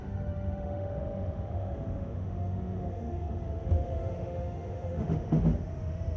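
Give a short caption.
JR West 225 series electric train heard from inside a motor car: the whine of its Hitachi IGBT inverter and traction motors slides steadily down in pitch as the train slows under braking, over a constant low rumble of the wheels on the rails.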